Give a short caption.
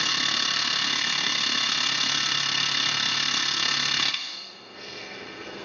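Pneumatic air hammer running in long steady bursts, driving a tight-seized part out of the front steering knuckle.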